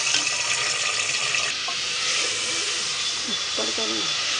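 Mutton pieces sizzling steadily in hot oil in an aluminium pressure cooker, just added to the pan and being turned with a spatula as they start to brown.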